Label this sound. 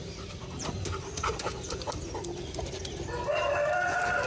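rooster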